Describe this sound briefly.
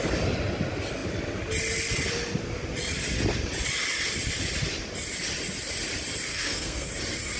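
Sydney Trains Waratah double-deck electric train pulling out of the platform: the traction motors whine rising in pitch as it gathers speed.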